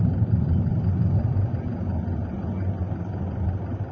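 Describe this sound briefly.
Steady low rumble, slowly easing off, with no distinct blasts.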